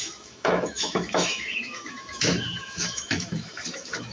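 Eating sounds: fingers mixing rice and fish curry on ceramic plates, with chewing and a few sharp mouth clicks and smacks. The loudest smacks come about two-thirds of a second in and again about two and a half seconds in.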